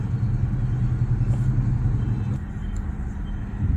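A low rumble, like a motor vehicle's engine, that drops away about two and a half seconds in, over a faint steady low hum.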